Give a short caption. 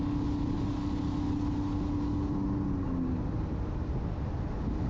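Sea-Doo personal watercraft engine running steadily at cruising speed, with wind noise on the microphone.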